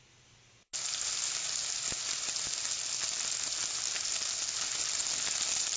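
Olive oil sizzling in a nonstick pot with garlic and ground spices (paprika, ginger, curry) frying in it, a steady hiss that starts abruptly about a second in with a few small crackles.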